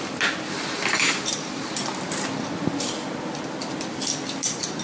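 Steel parts of a fixed-angle knife sharpener being handled: scattered light metal clicks and clinks, the sharpest a little over a second in and a short cluster near the end.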